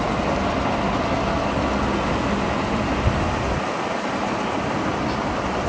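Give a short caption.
Airbus H145 twin-turbine helicopter running on the ground: a steady, loud turbine whine over the rush of the rotor.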